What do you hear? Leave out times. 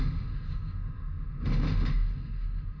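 Double-stack intermodal freight train rolling past at a grade crossing: a steady low rumble.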